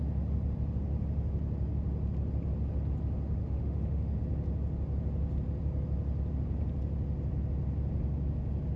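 Steady low drone of a truck's engine with tyre and road noise, heard inside the cab while cruising on a wet highway.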